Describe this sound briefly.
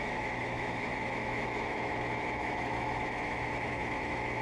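Payne heat pump outdoor unit running: a steady hum from the condenser fan and compressor.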